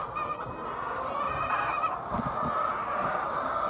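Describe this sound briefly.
A flock of white layer hens clucking and calling continuously, many birds at once.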